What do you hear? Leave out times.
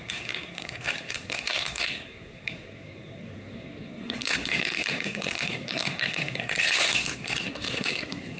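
Plastic chocolate-bar wrappers and their outer bag crinkling and rustling as they are handled and one bar is unwrapped. The crinkling comes in bursts.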